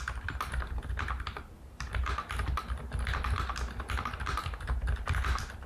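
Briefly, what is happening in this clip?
Steady, fast typing on a custom mechanical keyboard fitted with lubed and filmed Healios V2 linear switches, lubed Durock stabilizers and GMK keycaps.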